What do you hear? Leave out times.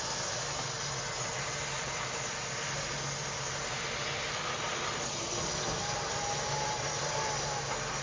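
Holden 186 inline-six engine running at low revs as the truck creeps slowly along.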